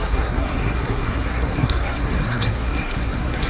In the vicinity of the railway crossing, The train passes by, Binaural recordings, Sony PCM D100+ Soundman OKM II
Miaoli County, Houlong Township, 舊後汶公路118-2號, 19 September 2017, ~16:00